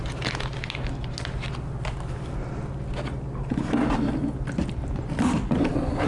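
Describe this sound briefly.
Hand-handling noise from a camera being fitted into a milled-aluminium camera gimbal: irregular clicks, taps and light clatter of hard parts.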